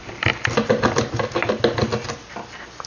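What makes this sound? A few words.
rabbit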